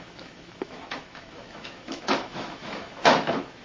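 A present being unwrapped: a few short bursts of paper and box rustling, the loudest about three seconds in.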